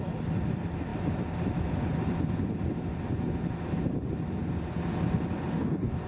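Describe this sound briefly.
Engine of a truck-mounted crane running steadily, with wind rumbling on the microphone.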